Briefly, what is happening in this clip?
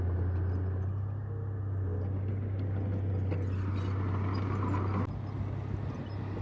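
Small crawler bulldozer's diesel engine running steadily under load as it pushes dirt and rock, with frequent short clanks and scrapes over the low engine hum.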